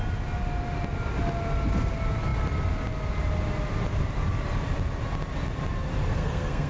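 PATCO rapid-transit train heard from inside the car: steady wheel-on-rail rumble, with a whine from the traction motors that falls slowly in pitch as the train slows.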